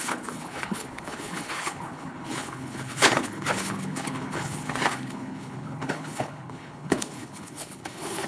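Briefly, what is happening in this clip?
Paper rustling and flapping as a stack of Photofact service folders is handled and leafed through in a cardboard box.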